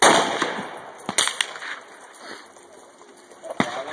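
Rifle gunfire: one loud, sharp shot about a quarter second in with a short echo, then fainter shots a little over a second later and again near the end.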